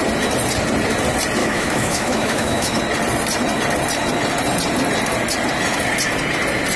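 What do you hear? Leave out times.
Automatic paper hole-punching machine running.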